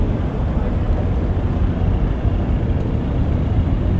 Berliner Pl., Bonn, Alemania - Green & Red
Nordrhein-Westfalen, Deutschland